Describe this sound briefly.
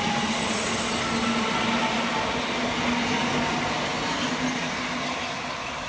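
Southern Class 377 Electrostar electric multiple unit pulling away past the platform, its traction motors whining steadily up in pitch as it gathers speed, over wheel and rail noise.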